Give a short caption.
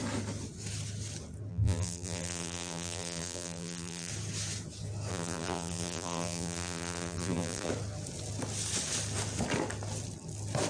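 A cardboard product box being opened by hand: scattered tearing, scraping and rubbing of cardboard.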